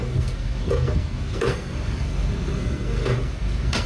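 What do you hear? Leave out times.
Irregular clicks and taps of a screwdriver working at a screw on a microwave oven's metal chassis to free the cooling fan, over a low steady hum.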